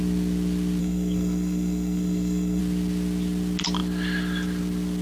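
Steady low electrical hum, with a single computer mouse click about three and a half seconds in.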